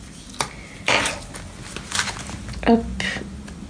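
Pages and plastic sheet protectors of a ring-binder budget planner being flipped over: a few short crinkling rustles, the loudest about a second in.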